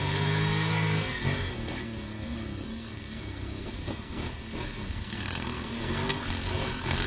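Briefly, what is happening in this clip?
ATV engine pulling away and riding along a dirt trail.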